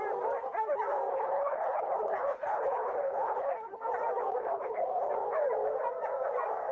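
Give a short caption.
A loud, continuous chorus of animal cries: wavering howls, whines and yelps that break off only briefly a few times.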